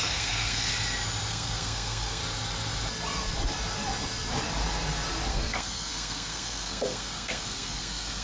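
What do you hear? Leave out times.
Slitting saw blade in a CNC machining centre's spindle cutting dry through 6082 aluminium to part off the workpiece: a steady high-pitched cutting whine with several held tones.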